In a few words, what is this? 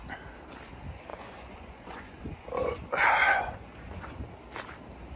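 footsteps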